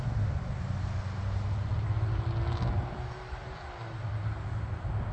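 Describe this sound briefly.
Twin-engine business jet's turbofans on final approach and landing: a steady low rumble.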